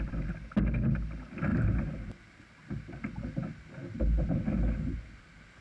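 Knocks and scraping as a wheeled kayak cart is lifted and set onto a plastic kayak's stern. There is one sharp knock about half a second in and another cluster of clunks a little after halfway.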